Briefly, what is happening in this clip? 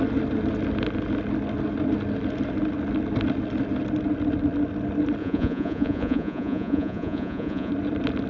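Ride-on miniature railway train running along its track: a steady drone from the locomotive's motor, with scattered sharp clicks from the wheels on the rails.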